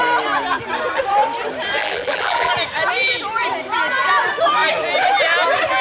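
Several people chatting at once, their voices overlapping in a steady stream of conversation.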